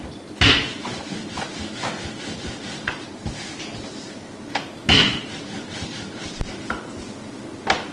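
Three sharp knocks, about a half, five and eight seconds in, with lighter taps and clicks between them: dough and utensils handled on a kitchen work surface while manty are being rolled out and shaped.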